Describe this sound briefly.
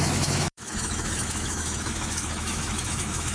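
Tractor engine running steadily under load while driving a rotary tiller through dry soil, heard close up from on the tractor.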